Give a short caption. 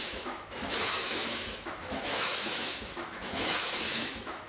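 Packaging-line machinery venting compressed air.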